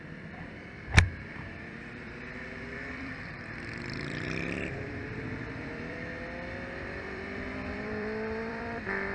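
Yamaha MT-03 parallel-twin engine accelerating through the gears: the pitch climbs in each gear and drops back at each of several upshifts. A sharp click sounds once about half a second in.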